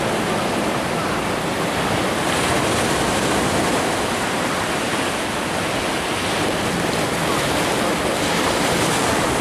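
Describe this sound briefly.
Sea waves breaking and washing among rocks on the shore.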